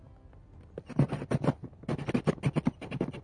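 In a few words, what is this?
cordless drill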